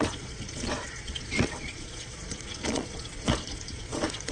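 Knife cutting tomatoes on a cutting board: about six separate short knocks, spaced roughly half a second to a second apart, the first one the loudest.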